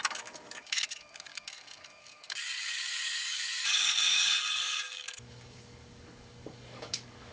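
Sharp metallic clicks and rattling, then a benchtop drill press running for about three seconds with a steady high whine. The whine gets louder about halfway through, as a center drill cuts into the end of a cold-rolled steel bar, and it cuts off suddenly.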